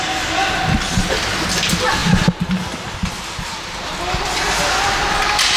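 Ice hockey game sound in the rink: a few low thuds from about one to two and a half seconds in, over a steady background of arena noise and voices, with a short hiss near the end.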